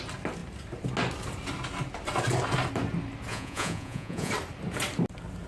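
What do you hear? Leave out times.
Wood fire crackling in a fireplace.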